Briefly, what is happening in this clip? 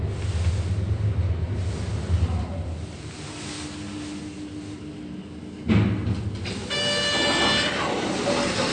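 1992 Semag traction elevator car travelling between floors.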